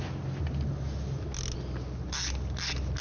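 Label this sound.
ratchet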